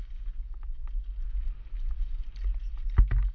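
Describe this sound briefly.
Mountain bike riding fast down a rough dirt trail: a constant heavy wind rumble on the microphone, with tyre noise and frequent rattling knocks as the bike goes over roots and bumps.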